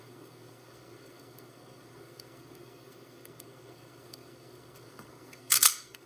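Kahr pistol trigger being pulled in a dry-fire check as the over-travel stop is adjusted: a sharp cluster of metallic clicks about five and a half seconds in and another click at the end, over a steady low hum.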